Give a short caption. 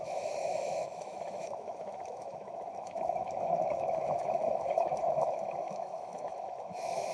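Scuba diver breathing through a regulator underwater.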